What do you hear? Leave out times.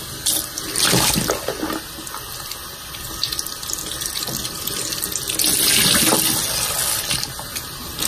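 A tap running into a bathroom sink while a soapy grout sponge is held under the stream and squeezed, rinsing the lather out. Water gushes and splashes from the sponge in repeated louder surges over the steady flow.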